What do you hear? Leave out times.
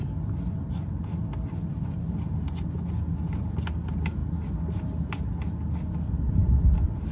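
Scattered small clicks and rubbing as small bolts and washers are handled by fingers at a scooter's plastic body panel.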